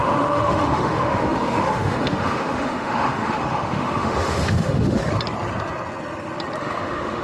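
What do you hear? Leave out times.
Electric dirt bike's motor whining, its pitch rising and falling as the speed changes, over wind and tyre noise.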